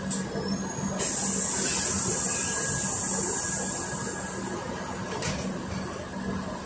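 Inside a Volgabus 5270G2 city bus under way: steady hum of its Yuchai natural-gas engine and drivetrain. A loud hiss starts suddenly about half a second in and fades out over about three seconds.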